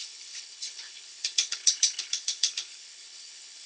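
Quick disconnect on a beer line being worked onto a soda keg's post. A fast run of about a dozen small, sharp clicks over a second or so.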